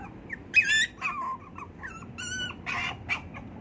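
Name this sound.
puppy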